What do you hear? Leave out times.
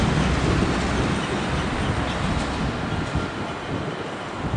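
Low-floor electric street trams rolling past along with road traffic: a steady rumble and hiss of wheels on rail.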